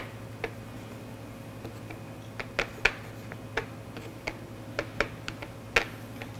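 Wooden spoon stirring thick blended jalapeño sauce in a glass bowl, knocking against the glass in faint, irregular clicks.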